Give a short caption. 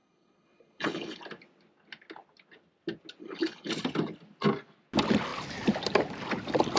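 Scattered knocks and clatter from handling gear in a small fishing boat.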